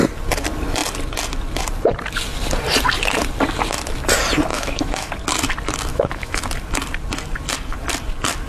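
Close-miked chewing of a mouthful of passion fruit jelly, with irregular sharp crunching clicks, about two to four a second, from the seeds and firm jelly between the teeth.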